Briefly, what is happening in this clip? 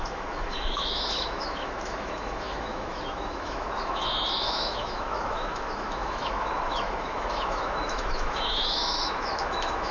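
Birds chirping over a steady rushing hiss of flowing water.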